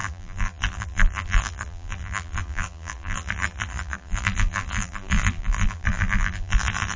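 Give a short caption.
Typing on a Feker IK75 gasket-mount mechanical keyboard fitted with Everglide Aqua King 62 g linear switches: a fast, dense patter of clacky keystrokes.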